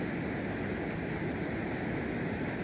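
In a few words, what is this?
stream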